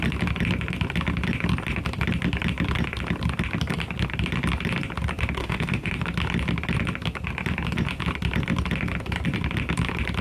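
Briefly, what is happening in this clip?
Fast, continuous typing on mechanical keyboards: a dense, unbroken clatter of keystrokes.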